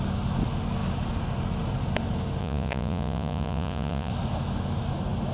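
Combine harvester running as it harvests, a steady drone with one held tone. Two brief clicks come about two and three seconds in.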